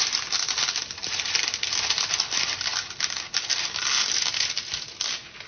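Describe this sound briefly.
Green plastic scraper rubbing in strokes across a creased diamond-painting canvas under its clear plastic film, crinkling the film as the canvas is smoothed flat.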